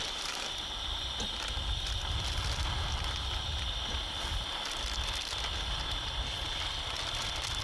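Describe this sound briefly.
Hot dogs sizzling in a frying pan on a propane camp stove.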